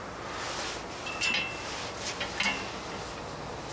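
Metal climbing hardware clinking about three times, light clicks with a brief metallic ring, as a sling is equalized between two anchor points.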